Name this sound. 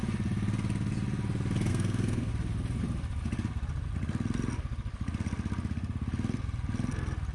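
motorcycle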